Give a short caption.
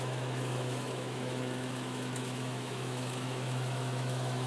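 PowerSmart 80V cordless electric lawn mower running its two side-by-side blades while cutting grass: a steady low electric hum over a rushing noise.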